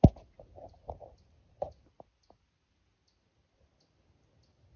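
Footsteps in forest undergrowth: one sharp snap of a stick, then several softer crunches and snaps in the first two seconds. After that only faint high ticks, about one or two a second.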